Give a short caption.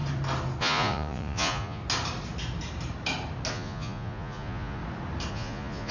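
Metal knocks and clanks from a portable wheeled metal shelving unit as its shelves and brackets are handled and set in place. There are a dozen or so separate knocks.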